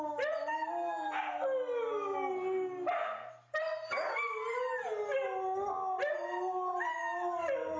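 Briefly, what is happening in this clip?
Huskies howling together, several long, wavering howls overlapping, many sliding downward in pitch.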